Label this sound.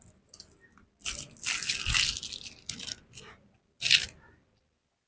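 straw wrapper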